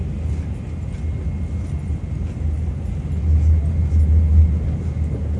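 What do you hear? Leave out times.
Steady low rumble of a Shinkansen bullet train running at speed, heard from inside the passenger car, with scattered faint clicks.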